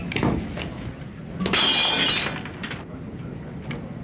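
Glass smashing: a few small knocks, then one loud shattering crash a little under two seconds in, with pieces ringing for nearly a second.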